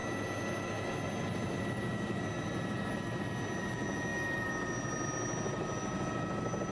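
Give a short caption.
Helicopter engine and rotor noise heard from inside the cabin in flight: a loud steady rumble under several high, steady whining tones that waver slightly in pitch.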